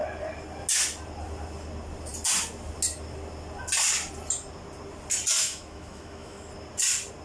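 Metal spoon scraping a small plate as spoonfuls of shredded coconut and raisins are dropped into foil cups: a short scrape about every one and a half seconds, five in all, over a faint steady hum.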